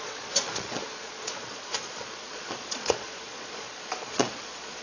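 A spatula stirring cabbage and ground beef in a stainless steel Instant Pot inner pot, with irregular light clicks and taps as it knocks against the metal pot.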